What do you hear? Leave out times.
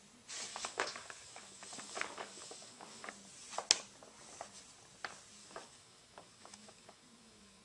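Paper grocery bag rustling and crackling in irregular bursts as a cat scrambles around inside it.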